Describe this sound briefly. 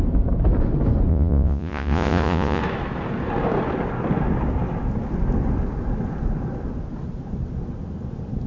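Close thunder.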